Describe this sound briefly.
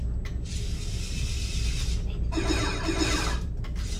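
A small plastic VEX IQ competition robot being driven across its field, its parts knocking, clicking and scraping against the plastic risers in short irregular bursts.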